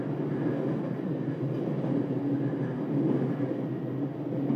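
Running noise heard from inside the motor car of a JR East E721 series electric multiple unit: a steady rumble of wheels on the rails and the traction equipment as the train runs along.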